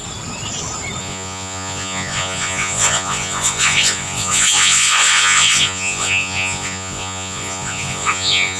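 Water pouring, trickling and dripping off the mesh of a bamboo-pole lift net as it is hauled up out of the river, loudest about four and a half seconds in, then thinning to scattered drips.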